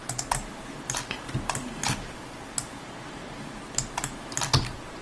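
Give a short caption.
Computer keyboard keys and mouse buttons clicking irregularly, a few taps at a time, as shortcut keys are pressed; some strokes land with a duller thud.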